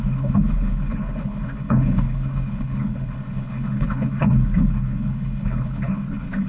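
Fishing boat's engine running with a steady low hum, with four sharp knocks now and then, the loudest about four seconds in.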